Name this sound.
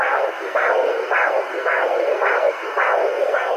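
fetal doppler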